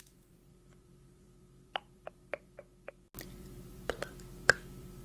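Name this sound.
tapping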